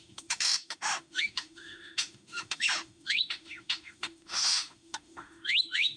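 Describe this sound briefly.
Budgerigar nibbling crisp romaine lettuce held in fingers.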